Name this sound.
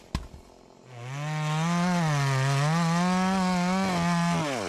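chainsaw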